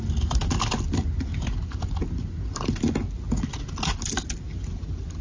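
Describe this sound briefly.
Snap-off utility knife blade shaving chunks and curls from bars of soap: a run of crisp, sharp crackles and scrapes.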